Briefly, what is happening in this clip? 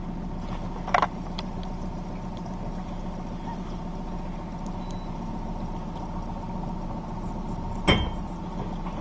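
Outboard motor running steadily at trolling speed, a constant low hum.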